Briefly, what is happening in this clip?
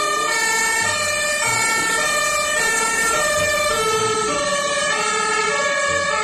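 German fire engine's two-tone siren (Martinshorn) sounding continuously, alternating between two pitches.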